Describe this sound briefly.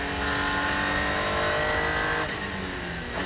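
Revolution 500 race car's engine heard from the cockpit, its pitch climbing again and again as it accelerates through the gears and dropping as it slows for corners, with a few short sharp pops along the way.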